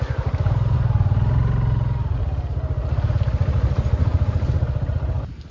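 Small motorcycle engine running at low speed with an even, rapid throb while being ridden slowly along a rough dirt track. The sound cuts off abruptly about five seconds in.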